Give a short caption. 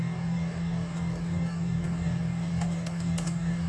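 A steady low hum throughout, with a few faint, scattered clicks and taps.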